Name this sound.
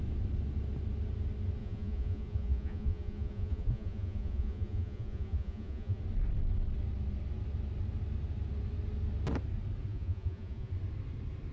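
excavator engine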